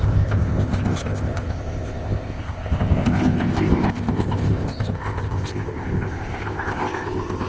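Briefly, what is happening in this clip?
Bulldozer's diesel engine running steadily under load, with irregular clanking and knocking from its crawler tracks and the soil and stones it pushes.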